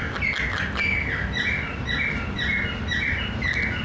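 Green-cheeked conure chirping: a steady run of short, falling chirps, about two a second, with a few sharp clicks in the first second.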